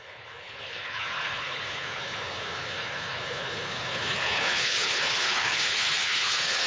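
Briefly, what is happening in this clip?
Boeing 737-800's CFM56 jet engines roaring as the airliner rolls out after landing.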